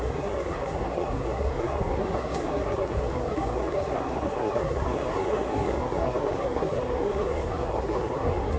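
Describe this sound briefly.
Passenger train's wheels running on the rails, a steady loud rumble heard from an open coach doorway as the train gathers speed.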